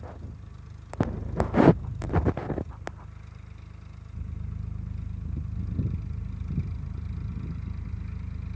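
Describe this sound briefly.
Farm tractor's diesel engine running steadily under load as it pulls a tillage implement.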